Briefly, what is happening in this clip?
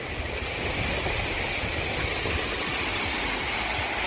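Waterfall rushing steadily: a constant, even noise of falling water.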